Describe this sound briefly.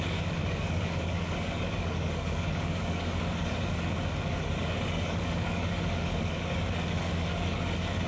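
John Deere 5405 tractor's diesel engine running steadily under load, driving a tractor-mounted combine harvester as it cuts a dry crop.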